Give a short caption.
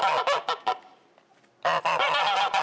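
A flock of white domestic geese honking in rapid, overlapping calls. The honking comes in two bouts.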